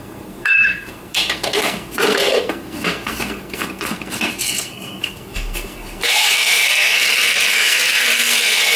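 Clicks and rattles of dry grain kernels poured from cup to cup and into a plastic blender cup. About five and a half seconds in, a Magic Bullet blender starts suddenly and runs steadily, grinding the grain berries to a fine powder.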